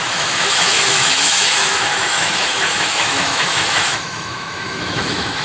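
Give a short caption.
Steady hiss of steam escaping from a standing GWR 4300 Class Mogul steam locomotive.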